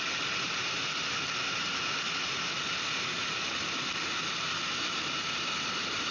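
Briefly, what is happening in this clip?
Motorcycle riding at road speed: the engine runs under the steady rush of wind over the camera's microphone.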